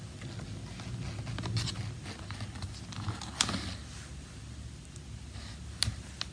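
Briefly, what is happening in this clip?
Irregular light clicks and scratches of a weaving needle and yarn being worked through the warp of a small notched wooden frame loom, over a low steady hum.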